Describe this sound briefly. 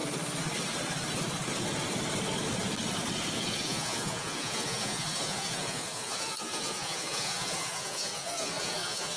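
Steady background hiss with an engine running in the distance.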